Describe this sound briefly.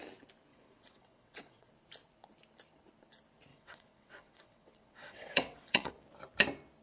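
A child chewing soft roll cake with quiet mouth sounds.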